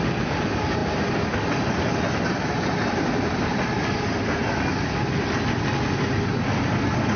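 Empty coal gondola cars of a freight train rolling past close by: a loud, steady rumble of steel wheels on rail.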